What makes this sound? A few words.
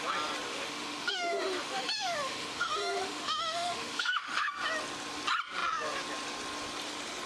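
dog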